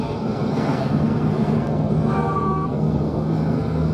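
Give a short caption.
A car driving at road speed, heard from inside the cabin: a steady low engine hum under road and wind noise.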